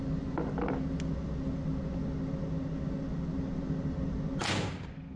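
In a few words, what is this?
rifle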